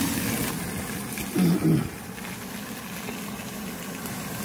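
Slices of tofu frying in oil in a pan on a portable gas burner, with a steady sizzle. A short voiced sound from a man comes about one and a half seconds in.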